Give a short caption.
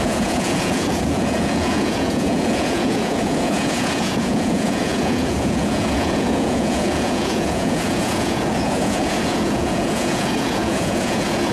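Freight train of tank cars rolling past close by at speed: a steady rumble of steel wheels on rail with a repeated clickety-clack over the rail joints.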